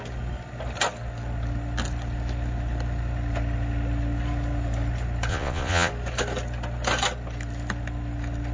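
Mini excavator engine running steadily under load while its bucket wrenches at an acacia tree stump, with a few sharp cracks, about one, two, six and seven seconds in, as the stump and its roots are strained.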